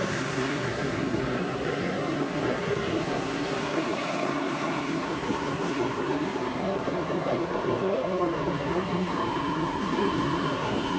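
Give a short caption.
An Ivolga 2.0 (EG2Tv) electric multiple unit pulls into a platform with wheel and rail noise.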